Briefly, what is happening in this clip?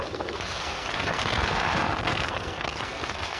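Motorcycle engine running at road speed.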